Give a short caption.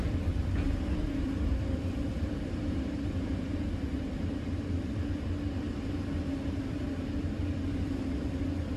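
Caterpillar 320D excavator's six-cylinder diesel engine running steadily, heard from inside the cab, while the boom swings a full bucket of earth.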